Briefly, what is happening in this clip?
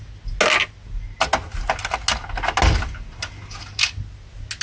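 Plastic keycaps being prised off a Commodore 64C keyboard one at a time.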